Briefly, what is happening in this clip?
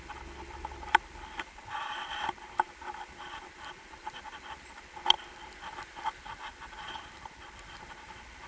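Rushing airflow from paraglider flight on the camera's microphone, with scraping and clicking from the camera and its mount.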